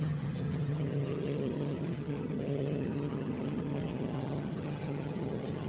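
Motorcycle engines running in dense, slow-moving motorcycle traffic: a steady engine hum whose pitch rises and falls slightly, over road noise.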